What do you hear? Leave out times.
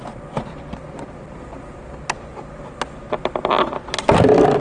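Craft knife cutting through a thin PET plastic juice bottle: scattered clicks and crackles of the plastic.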